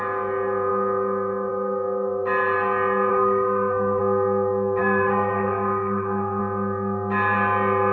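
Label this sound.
bell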